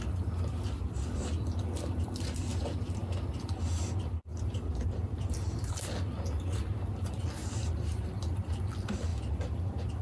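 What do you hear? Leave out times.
Close-up mouth sounds of someone chewing dahi golgappa: the crisp puri shells crunch between the teeth with wet, squishy chewing of the yogurt filling, in scattered short crackles. A steady low hum runs underneath.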